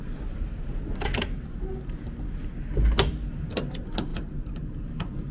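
Clicks and knocks of a cabin door's card-key lock and latch as the door is opened, the loudest a thump about three seconds in. A steady low hum of the ferry's engines runs underneath.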